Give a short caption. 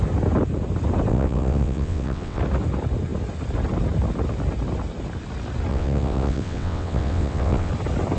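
Strong wind buffeting the microphone over the rush of water churning in the wake of a Mini 6.50 racing sailboat moving fast.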